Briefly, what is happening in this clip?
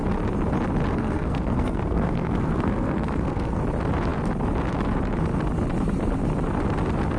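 Motorcycle riding along: wind buffeting the microphone over the engine and tyre noise.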